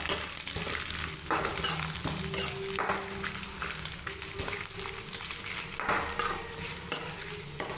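Cashews, black peppercorns and whole spices sizzling in hot oil in a steel kadai, with a metal ladle stirring and scraping the pan in irregular strokes.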